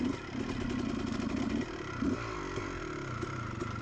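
Honda CR250 two-stroke dirt bike engine running under throttle, with a sharp rise in revs about two seconds in and then the revs falling away.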